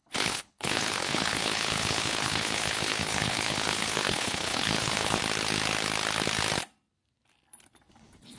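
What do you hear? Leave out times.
Cordless impact wrench hammering on a rusted strut-shaft nut.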